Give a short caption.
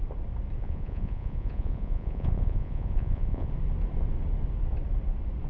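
4x4 vehicle driving slowly over a rough dirt trail: a steady low engine and drivetrain rumble with tyres crunching over dirt and stones, and scattered small knocks and rattles.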